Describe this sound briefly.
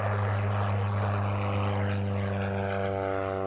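SIAT 223 Flamingo's four-cylinder Lycoming engine and propeller flying past at low level.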